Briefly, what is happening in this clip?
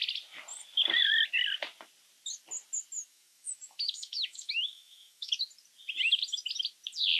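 European robin singing: a long run of short, high, warbling and trilling phrases, each different, separated by brief pauses.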